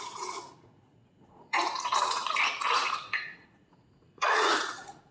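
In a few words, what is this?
slime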